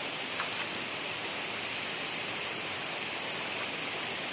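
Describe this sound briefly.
Shallow forest stream running steadily over rocks, with a few small splashes and ticks as a skinned frog carcass is swished and rinsed in the water.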